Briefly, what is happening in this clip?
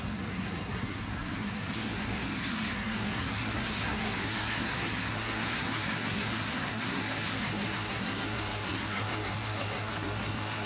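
Tractors mowing grass, their diesel engines running steadily under load with the mowers cutting.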